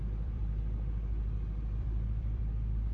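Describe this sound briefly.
Diesel engine of a Hoa Mai truck loaded with acacia logs, running with a steady low drone as it crawls along a dirt hillside track.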